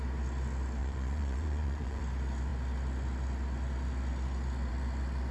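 Grove RT60 rough-terrain crane's diesel engine idling steadily with a low, even drone.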